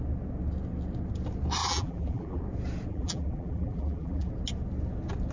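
A lighter clicking as a blunt is lit and puffed on: two short breathy draws, about one and a half seconds in and near the end, with a couple of sharp clicks between them, over a steady low hum.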